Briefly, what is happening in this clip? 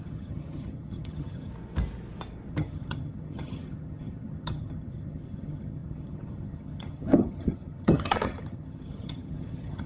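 Rolling pin being rolled back and forth over crumbly biscuit dough on a floured countertop: a soft rolling rub with scattered clicks and a few louder knocks as the pin and its handles bump the counter.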